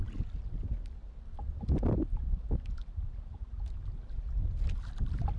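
Wind rumbling on the microphone over water lapping against the hull of an outrigger bangka, with a few light knocks.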